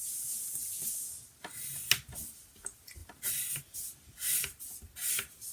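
Pencil scratching on paper in a run of short, irregular strokes, faint.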